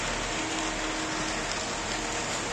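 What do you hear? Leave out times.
Steady machine hum and rushing noise, with faint held tones and a slow low throb.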